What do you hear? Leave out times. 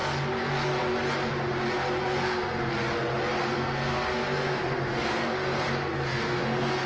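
Monster truck's supercharged V8 held at high revs while spinning donuts.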